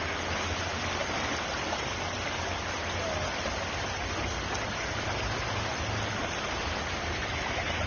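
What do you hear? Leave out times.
Whitewater rapids on a shallow river rushing in a steady hiss of water.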